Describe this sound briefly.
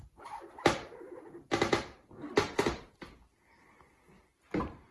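A squeegee is scraped repeatedly across a MiScreen mesh screen, pushing ink through onto a shirt sleeve.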